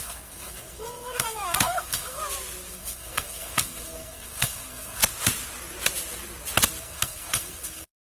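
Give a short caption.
Bundles of harvested rice straw being beaten down onto the threshing ground by several people to knock the grain loose.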